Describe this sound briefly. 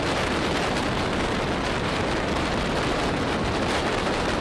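Steady, loud rush of wind buffeting the microphone of a vehicle moving at road speed, mixed with road and engine noise.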